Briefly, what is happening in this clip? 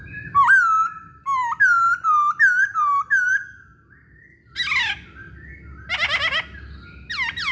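Black-throated laughingthrush singing loudly in repeated phrases of clear, rising-and-falling whistled notes, broken up by harsh rasping calls and quick rattling runs.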